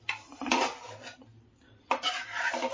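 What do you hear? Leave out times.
Close-miked eating sounds at a meal table: spoons and fingers clattering against plates and bowls in three short bouts.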